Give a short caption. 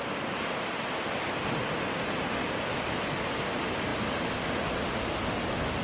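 Waterfall pouring into a plunge pool, a steady loud rush of falling water spread across low and high pitches, with no let-up: the lowest of the Riva (Reinbach) Falls.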